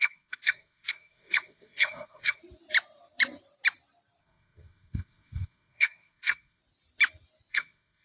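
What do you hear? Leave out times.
A mouth-blown junglefowl caller imitating junglefowl calls.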